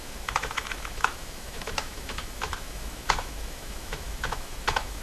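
Computer keyboard being typed on: a dozen or so single keystrokes at an uneven pace, over a steady low hum.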